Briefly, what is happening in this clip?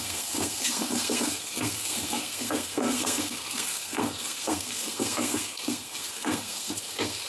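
Mushrooms, onion and tomato sizzling in a nonstick pan.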